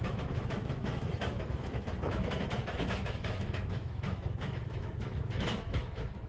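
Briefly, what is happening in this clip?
Diesel engine of a homemade công nông sand truck running under load as it drives off along a dirt track, a steady low engine note with rapid pulsing.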